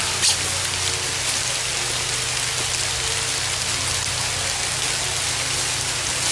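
Steady rain falling on foliage, an even hiss, with one short sharp tap about half a second in.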